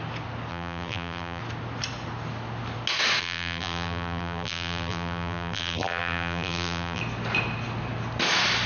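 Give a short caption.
Scattered metal clanks, taps and knocks of hand tools on motorcycle parts as the front forks and handlebars of a Harley-Davidson Sportster are taken apart.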